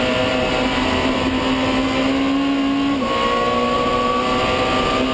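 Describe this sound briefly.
Alfa Romeo 156 WTCC race car's two-litre four-cylinder engine at high revs, heard from inside the cockpit.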